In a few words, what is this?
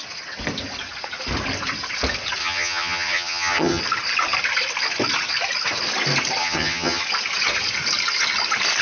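running water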